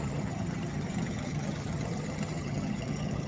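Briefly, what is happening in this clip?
Classic car engines running as the cars cruise slowly past, a steady low exhaust rumble.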